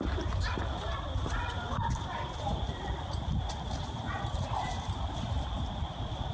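Two dogs, a puppy and an older dog, playing on a lawn, with a few short high-pitched yips and scattered thumps over a low rumble of wind on the microphone.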